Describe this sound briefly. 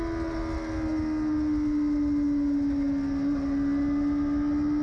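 Yamaha R6's inline-four engine running on track, firing on only three cylinders.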